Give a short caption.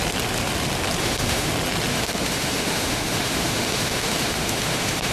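Steady rain falling on a window.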